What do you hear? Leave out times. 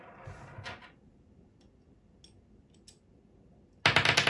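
A small metal bolt clattering and rattling on a wooden tabletop as it drops off a hex key's tip.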